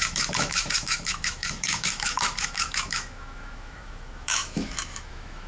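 A fork beating raw eggs in a ceramic bowl, tapping the bowl in a quick, even run of clicks, about seven a second, that stops about three seconds in. A few single clinks follow.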